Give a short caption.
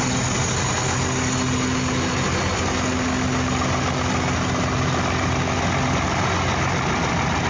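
Heavy diesel trucks running steadily as they pass at close range.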